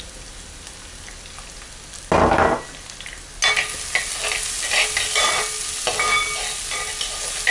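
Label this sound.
frying onions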